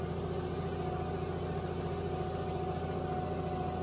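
John Deere 5050D tractor's three-cylinder diesel engine, fitted with a modified fuel-injection pump and turbo, running at a steady speed under load while pulling a 20-disc hydraulic harrow through the soil.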